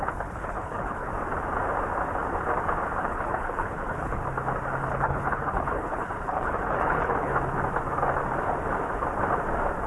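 Steady rain with wind, an even rushing hiss. In the middle a faint low hum rises out of it as a car drives by on the wet street.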